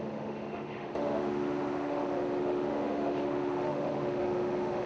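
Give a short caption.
Loud, steady engine drone inside a military aircraft cabin, running with several steady tones layered together.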